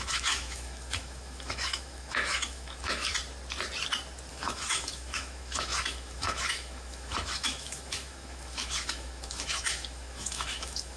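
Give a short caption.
Kitchen knife slicing raw chicken breast into strips on a wooden cutting board: irregular sharp taps of the blade meeting the board.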